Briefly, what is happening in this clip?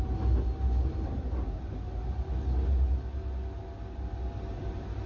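Tram riding along its track, heard from inside the car.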